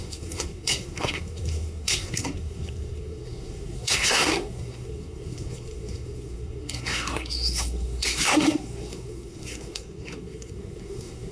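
Metal spatula stirring a pot of simmering soup in a wok, with a few light clicks early and two louder scrapes about four and eight seconds in, over a steady low hum.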